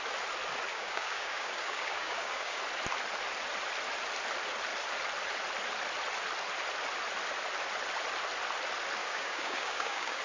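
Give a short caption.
Rocky stream rushing and splashing over boulders: a steady, even rush of water.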